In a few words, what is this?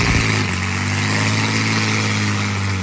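truck engine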